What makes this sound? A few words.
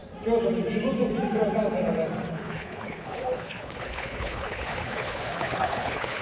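crowd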